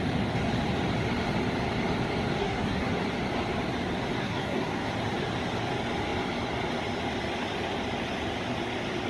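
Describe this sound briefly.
Freight train of container flatcars rolling past close by behind an electric locomotive: a steady rumble and clatter of wheels on rail that slowly grows quieter as the train goes by.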